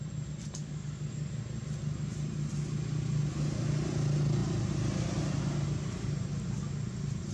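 A motor vehicle's engine hum, growing louder to a peak around the middle and then easing off a little.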